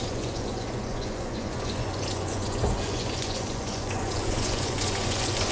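Sliced onion sizzling in hot vegetable oil in a steel wok, just tipped into the preheated pan, the crackle growing busier near the end. A steady low hum runs underneath.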